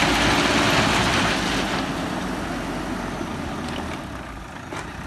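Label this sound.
backhoe loader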